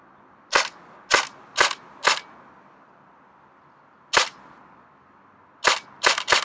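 LCT AK-74 airsoft electric gun firing single shots: four about half a second apart, one more a couple of seconds later, then a quick string of five near the end.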